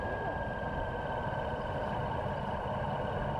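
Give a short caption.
Motorcycle on the move at riding speed: a steady rush of wind over the microphone, with the KTM 1290 Super Duke GT's V-twin engine running underneath.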